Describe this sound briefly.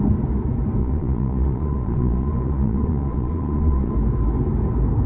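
Steady road and tyre noise of a car driving at speed, heard from inside the cabin: an even low rumble with a faint steady tone above it.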